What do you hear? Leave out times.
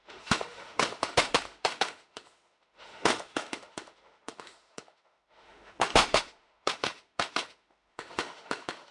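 Handgun fired in rapid pairs and short strings during a practical shooting stage, with brief pauses between groups of shots as the shooter moves to new targets.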